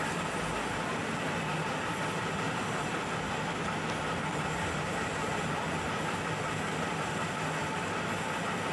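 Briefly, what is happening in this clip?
Steady mechanical background hum with no distinct events.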